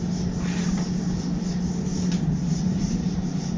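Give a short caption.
Felt-tip marker scratching and squeaking on flip-chart paper in short irregular strokes, over a steady low electrical hum.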